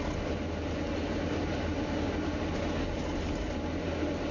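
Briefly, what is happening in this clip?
Steady drone inside a moving Scania N250UD double-decker bus, dominated by the air-conditioning unit, which all but drowns out the engine, with a low hum of the running bus beneath.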